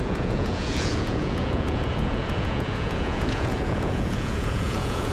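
Steady rush of wind and road noise from a Yamaha motor scooter ridden along a road at speed, with the engine running under it.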